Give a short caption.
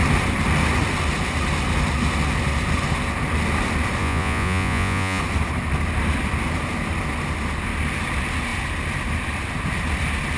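A motorcycle engine running at road speed, with wind rushing over the bike-mounted camera's microphone.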